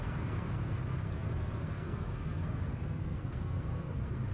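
Steady street ambience of road traffic, motorbikes and cars passing on the road beside the sidewalk, with a continuous low rumble.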